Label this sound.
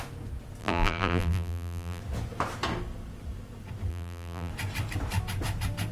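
pot lid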